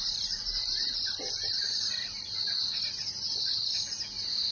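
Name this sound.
insects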